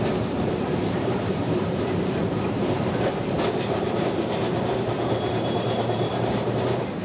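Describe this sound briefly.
Kolkata tram running along street track, heard from inside the car: a steady rumble and rattle of the car body, with knocks and clacks from the wheels on the rails.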